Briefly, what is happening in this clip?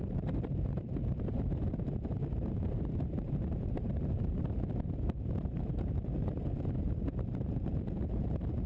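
Indian motorcycle's V-twin engine running steadily at cruising speed on the move, with wind rushing over the bike-mounted microphone.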